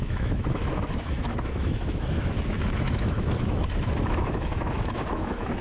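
Wind buffeting the action camera's microphone at descending speed, over the mountain bike's tyres crunching on a dry dirt and gravel trail, with frequent small clicks and rattles from the bike over the bumps.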